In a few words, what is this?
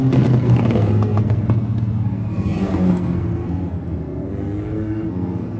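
race car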